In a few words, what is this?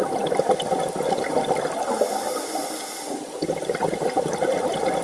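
scuba bubbles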